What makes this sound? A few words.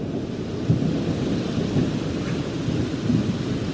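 thunder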